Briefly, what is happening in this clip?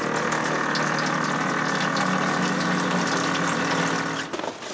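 Water pump running with a steady hum while water pours from a hose into a plastic bucket.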